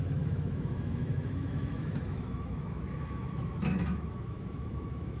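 Road traffic noise: a steady low rumble, with a brief louder sound about three and a half seconds in.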